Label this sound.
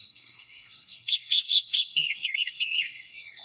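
magpie-robin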